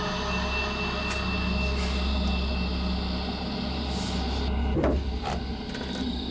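A steady low hum with several faint steady tones over it. About five seconds in comes a single loud clunk, followed half a second later by a lighter click.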